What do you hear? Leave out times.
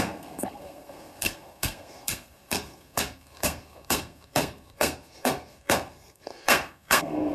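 Blacksmith's hand hammer striking a red-hot steel bar on the anvil.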